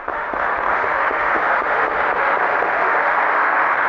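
Audience applauding in a hall. For the first three seconds, one person's claps close to the microphone stand out at about four a second.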